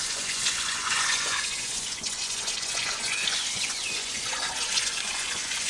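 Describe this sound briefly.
Water pouring from a plastic watering can onto wood-chip-mulched soil, watering in young tomato plants.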